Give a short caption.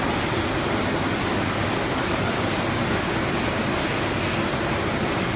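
Loud, steady machinery din of a running Linco poultry processing line, with its overhead shackle conveyors and processing machines. The noise is an even hiss with a steady hum underneath and faint rapid ticking, unchanging throughout.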